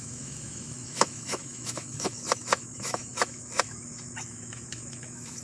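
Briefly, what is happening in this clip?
Kitchen knife chopping ginger on a cutting board.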